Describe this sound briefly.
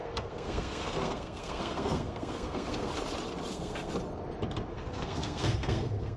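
Oysters and shell clattering and knocking as a dredged load is culled by hand on a wooden culling board, over the steady running of the workboat's engine.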